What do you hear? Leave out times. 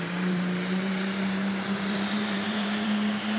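Pro stock pulling tractor's turbocharged diesel engine running at full throttle under load while pulling the weight sled.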